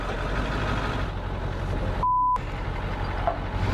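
Tow truck engine idling with a steady low hum. About two and a quarter seconds in, a single short one-pitch bleep sounds while everything else drops out: a broadcast censor bleep.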